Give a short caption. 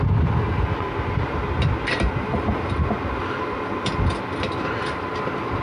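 Light scattered metallic clicks and taps of a new output-shaft bushing being lined up and set by hand into a 4L60E transmission tailhousing, over a steady shop hum with occasional low handling thumps.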